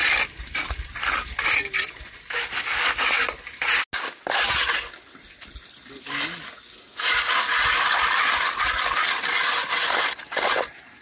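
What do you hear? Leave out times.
Irregular scraping and rubbing strokes of hand work on a rough surface, some quick and some drawn out, with short pauses between.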